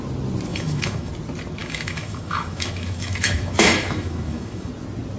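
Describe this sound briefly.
Pet caique parrots hopping and scuffling on a fabric ottoman.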